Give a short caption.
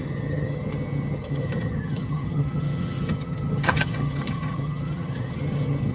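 Car interior road and engine rumble while driving, with a distant siren wailing slowly up and down.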